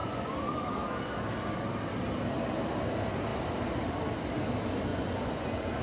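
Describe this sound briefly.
Loud, steady din of an indoor amusement park with a spinning disc ride running.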